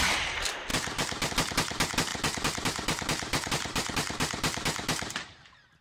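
A couple of gunshots, then a long burst of rapid automatic gunfire at about seven shots a second for some four seconds, fading out near the end.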